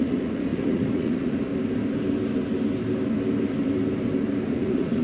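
Steady, even rushing hum of kitchen background noise, with no chopping or knocks on the board.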